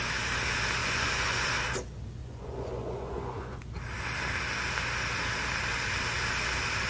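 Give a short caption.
Two long draws on a Smok Nord pod vape fitted with its mesh sub-ohm coil.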